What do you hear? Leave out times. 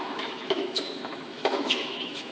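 Tennis ball struck by racquets and bouncing on the court during a rally.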